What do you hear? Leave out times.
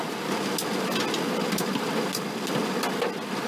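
Hail pelting a car's body: a steady rush of falling hail with many sharp, irregular hits on the metal.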